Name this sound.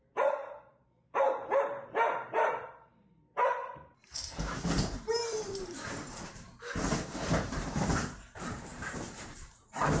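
dog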